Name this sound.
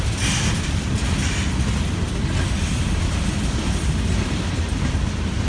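freight train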